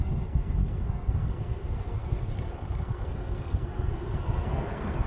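Steady rush of wind buffeting a handlebar-mounted camera's microphone while riding a bicycle, mixed with the hiss of road traffic on the dual carriageway alongside.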